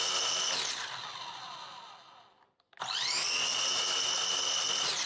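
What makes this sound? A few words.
drone motor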